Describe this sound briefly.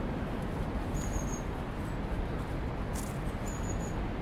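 Steady rushing of a full river.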